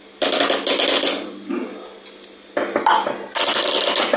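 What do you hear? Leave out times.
Metal winged corkscrew being worked into a wine bottle's cork: several bursts of metallic clicking and scraping, with a few sharp clinks.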